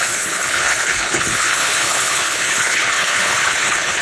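Chopped mallow leaves with onion and garlic sautéing in a stainless pan: a steady sizzling hiss, with one light click about one and a half seconds in.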